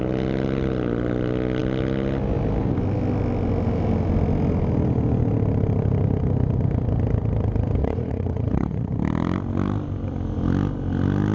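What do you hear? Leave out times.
Sport quad (ATV) engine running hard, revving up and down again and again through the gears.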